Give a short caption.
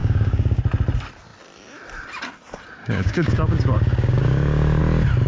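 Off-road dirt bike engine running close by, revving up and down on a rough forest trail.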